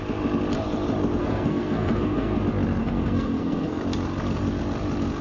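Off-road motorcycle engine running with a fast, even beat, with a few light clicks over it.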